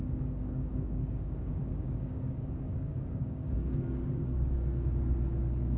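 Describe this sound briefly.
A motor vehicle running with a steady low rumble. Its engine tone steps higher and lower a few times.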